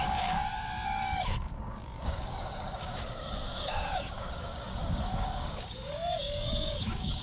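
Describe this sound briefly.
Electric motors of 1/20-scale RC construction models, an excavator and a mining truck, whining in short bursts that start, stop and bend in pitch as the machines are worked, over a low steady rumble.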